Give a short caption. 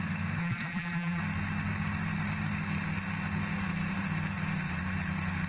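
Hexacopter's electric motors and propellers humming steadily in flight, heard close up from the airframe itself.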